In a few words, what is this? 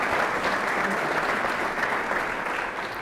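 applause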